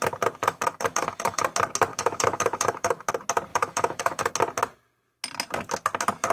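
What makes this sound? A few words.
spoon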